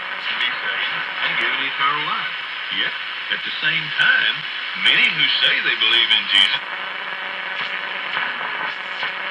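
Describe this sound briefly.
A 1937 Philco 37-640 radio playing through its speaker while being tuned.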